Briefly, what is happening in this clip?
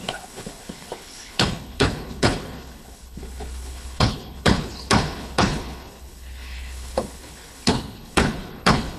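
Hammer knocking protruding nails back into timber weatherboards.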